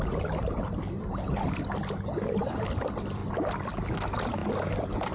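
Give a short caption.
Kayak paddle dipping and pulling through calm water, with irregular splashes and drips off the blade, over a steady low hum.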